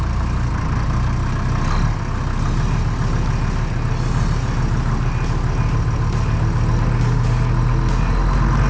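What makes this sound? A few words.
tractor engine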